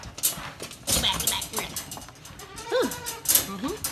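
Nubian goat kid bleating twice, a short rising-and-falling call about three seconds in and a brief rising one near the end, among sharp knocks and rattles, the loudest just after the first bleat.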